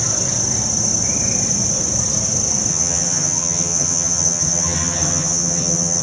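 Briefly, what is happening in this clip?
Steady, high-pitched insect chorus over a low background hum.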